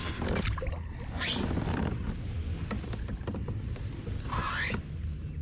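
Kayak-fishing water noise with three short rising swishes of rod and braided line, as a snagged topwater frog lure is jerked free of grass or a limb.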